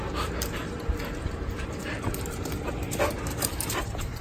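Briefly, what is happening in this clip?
Samoyed panting, a string of short, irregular breaths.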